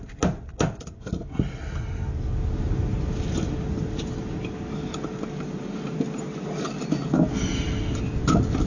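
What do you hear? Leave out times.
Engineer hammer striking an impact lug crimper mounted on a wooden block, crimping a butt splice onto a heavy battery cable.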